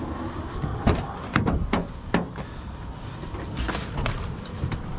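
Sharp clunks and knocks from handling a Volvo FH truck's cab door: four in quick succession over about a second and a half, then two fainter ones, over a low steady rumble.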